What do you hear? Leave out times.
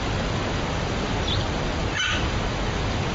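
A steady low rumble of wind on the microphone.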